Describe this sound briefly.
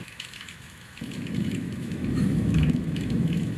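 Thunder from a close lightning storm: several long low rolls, one after another, over steady heavy rain.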